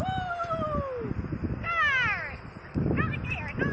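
A person's high, drawn-out voice calls to the dog in long tones that fall in pitch, twice, then quicker short calls near the end, with wind rumbling on the microphone.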